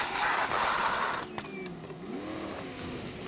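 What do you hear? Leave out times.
Chevy 3500HD pickup engine running and revving, rising and falling in pitch, as its Boss DXT V-plow blade pushes snow.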